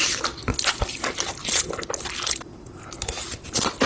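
Close-up eating sounds of instant ramen noodles being slurped in and chewed: an irregular run of quick wet smacks and clicks from the mouth.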